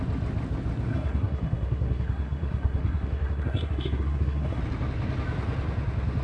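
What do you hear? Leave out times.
Motorcycle engine running steadily under way, with a continuous low engine beat.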